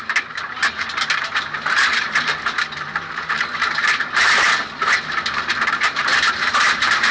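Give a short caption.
Onboard sound of a Suzuki Swift 1600 Group N rally car at speed on a gravel stage. The 1.6-litre four-cylinder engine is running hard under a constant loud rattle and clatter of stones striking the body and underside.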